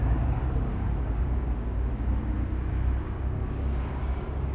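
Steady low rumble with an even hiss over it: constant background noise, level throughout.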